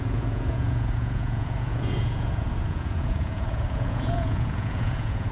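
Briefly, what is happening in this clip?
Royal Enfield Himalayan's 411cc single-cylinder engine running steadily under way, with wind and road noise.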